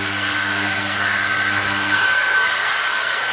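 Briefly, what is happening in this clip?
Handheld hair dryer blowing steadily on a wet dog's fur, with a steady high whine over the rush of air.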